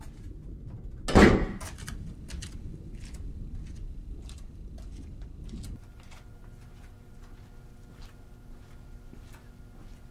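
A heavy metal door at a storage facility is pushed open with one loud, short clank about a second in. Footsteps on a concrete floor follow.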